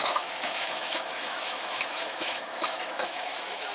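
Metal ladle scraping and clanking against a wok as fried noodles are stirred and tossed: a few sharp scrapes, the loudest just after the start, over a steady hiss of frying.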